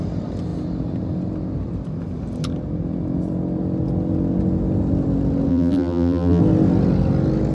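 Car engine and tyre noise heard from inside the cabin while driving, a steady hum that grows louder about two-thirds of the way in as the car accelerates.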